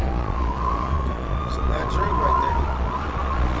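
Emergency-vehicle siren wailing, its pitch rising and falling, over a steady low traffic rumble, heard as a video soundtrack being played back.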